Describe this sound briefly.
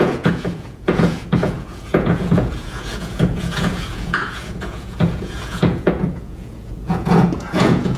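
Parts of a Treadle-Vac power brake unit being worked apart by hand on a workbench: irregular scraping, rubbing and knocking of metal parts, with no steady rhythm.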